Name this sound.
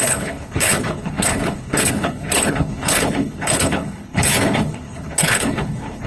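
ratchet wrench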